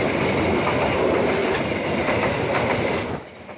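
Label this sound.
train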